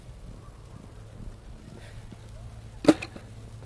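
A skateboard dropped onto the snowy street: one sharp clack about three seconds in, over faint low background noise.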